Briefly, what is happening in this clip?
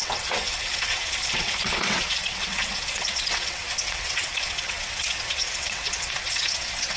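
Garlic cloves, dried red chillies and green chillies sizzling in hot oil in a frying pan.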